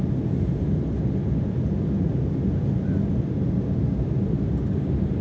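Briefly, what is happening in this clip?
Jet airliner cabin noise heard at a window seat: the engines and the rush of air over the fuselage make a steady low rumble that does not change.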